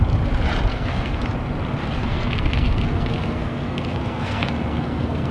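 Wind buffeting an outdoor microphone: an uneven low rumble, with a steady low hum joining in about one and a half seconds in.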